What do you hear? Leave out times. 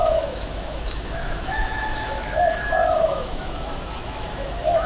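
Birds calling.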